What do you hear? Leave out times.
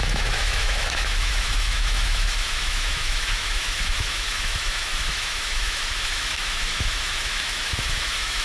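Steady rain falling.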